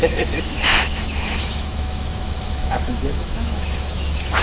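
Outdoor ambience over water with a steady low rumble, broken by two short rustles, one about a second in and one near the end, with a faint thin high buzz between them.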